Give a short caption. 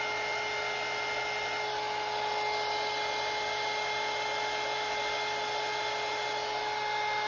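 Hot-air heat gun blowing steadily with a fan whine while shrinking heat-shrink tubing on an LED wire lead.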